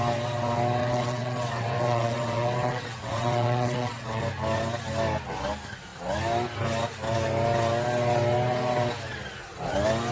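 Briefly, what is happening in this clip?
Brush cutter engine running throughout, its pitch dipping and rising again several times.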